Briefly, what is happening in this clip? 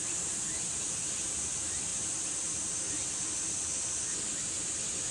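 Summer cicada chorus: a steady, high-pitched shrill hiss.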